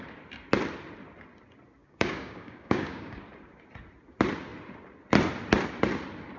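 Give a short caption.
Fireworks display: aerial shells bursting in an irregular series of sharp bangs, each trailing off in a rolling echo.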